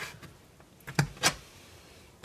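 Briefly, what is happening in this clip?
A fork clicking and scraping against a metal baking sheet while picking up pieces of food: a handful of light, sharp clicks.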